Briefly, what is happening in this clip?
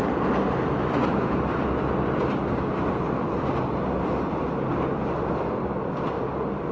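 Japanese-built NKF diesel railcar train passing close by and running away.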